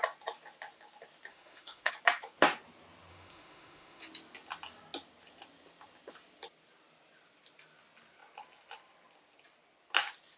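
Irregular small clicks and taps of wire handling: crimped wire lugs being fitted to the terminals of push buttons and indicator lights on a metal control-panel door. The two loudest knocks come about 2.5 seconds in and near the end.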